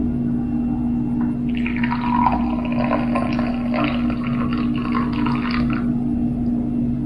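Brewed coffee poured from a glass server into a ceramic cup: a splashing trickle that starts about one and a half seconds in and lasts about four seconds, over a steady low hum.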